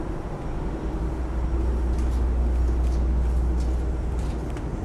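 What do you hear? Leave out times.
Wind buffeting the microphone on a ferry's open upper deck: a loud low rumble that swells and dips.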